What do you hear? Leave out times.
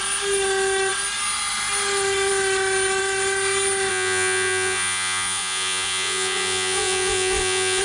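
Dremel rotary tool running with a steady high-speed whine as an engraving bit cuts into weathered wood.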